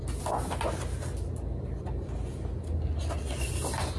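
Paper rustling as the pages of a large hardcover picture book are handled and turned: two short rustles about half a second in, and more rustling near the end.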